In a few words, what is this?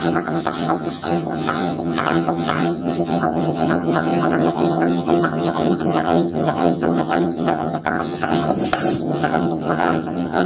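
grinding stone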